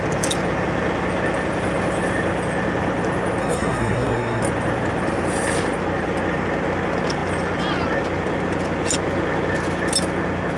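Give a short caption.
Diesel engine of a heavy truck idling steadily, with a few light metallic clinks from tire chains being fitted to the wheels.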